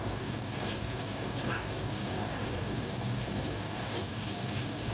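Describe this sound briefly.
Kitchen tap running steadily, its stream splashing over a puffer fish fillet being rinsed by hand, with a steady low hum underneath.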